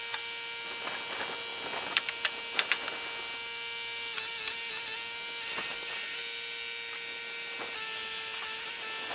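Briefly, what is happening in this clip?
Wood-Mizer LT70 portable band sawmill's engine idling with a steady hum.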